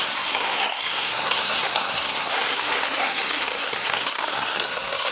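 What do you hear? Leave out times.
Food frying in a pan of hot oil: a steady sizzle.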